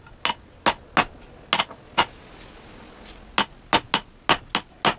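Steel ball-peen hammer striking a metal wedge into the top of an axe handle in the head's eye. About fourteen sharp, ringing metal-on-metal strikes come in two runs, with a pause of about a second and a half in the middle.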